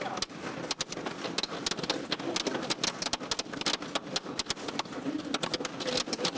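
Hail pelting down: a dense, irregular clatter of many sharp hailstone impacts, several a second, over a steady rushing hiss.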